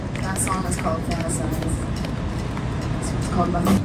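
City street traffic noise, a steady hum of vehicles, with a person's voice early on and a short loud sound just before the end.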